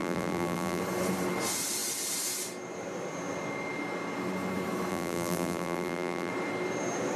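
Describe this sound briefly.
Klingelnberg C29 bevel gear cutting machine dry-cutting a spiral bevel gear: steady machining noise with a thin high whine.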